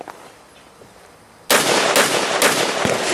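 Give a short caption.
AR-style semi-automatic rifle firing in quick strings of two to five shots.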